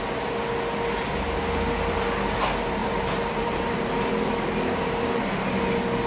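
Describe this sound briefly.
Steady mechanical hum of a restaurant dining room, a constant drone over a low rumble, with a few faint clicks of a metal fork against a plate.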